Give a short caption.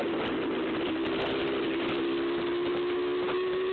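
Yamaha Blaster 200 ATV's two-stroke single-cylinder engine with a Toomey Racing expansion-chamber exhaust, ridden at speed. The engine note repeatedly climbs in pitch and drops back, as it pulls through the gears. Heavy wind noise on the microphone runs under it.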